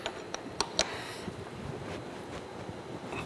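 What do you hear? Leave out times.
Carlton radial drill with a few light knocks and clicks as the chuck and feed handle are handled.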